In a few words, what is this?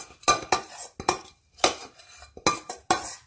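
spoon and pan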